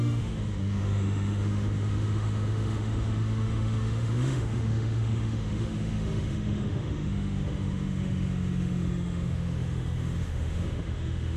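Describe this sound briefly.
Romet K125's 125cc motorcycle engine running under way, heard from the rider's seat.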